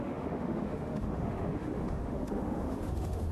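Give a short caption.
Thunderstorm.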